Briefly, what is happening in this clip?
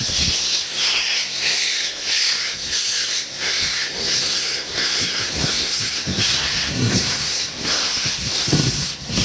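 Steam locomotive W934, a 4-8-2 W class, working hard past with a passenger train: its exhaust beats in a steady rhythm over loud hissing steam from the open cylinder drain cocks.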